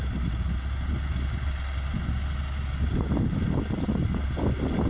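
John Deere 6170M tractor's six-cylinder diesel engine running steadily under load while pulling a five-bottom plow, a low drone with an uneven rumble that grows stronger about halfway through.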